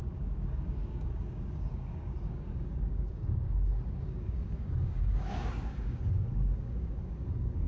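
Inside the cabin of a diesel car on the move: steady engine and tyre rumble, swelling into a few heavier low thumps, with a short rush of noise about five seconds in.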